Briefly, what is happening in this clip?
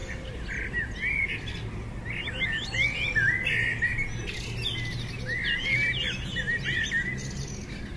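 Small garden birds chirping and singing.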